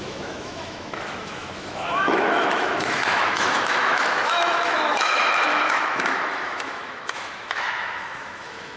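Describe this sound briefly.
Players and spectators calling out in an ice hall, rising to a louder stretch of voices mid-way.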